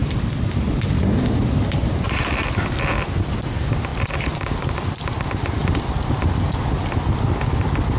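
Small wood campfire burning, crackling with scattered sharp pops over a low, steady rumble of flames.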